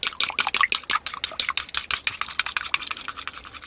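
Wooden chopsticks beating a raw egg in a bowl: quick clicks of the sticks against the bowl, about seven or eight a second, getting quieter toward the end.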